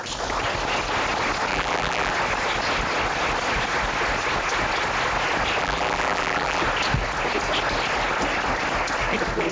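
Audience applauding, setting in right away and running steadily, with a few voices coming in near the end as it thins.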